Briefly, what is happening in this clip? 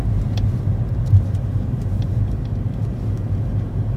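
A car driving on the road, heard from inside the cabin: a steady low rumble of engine and tyres.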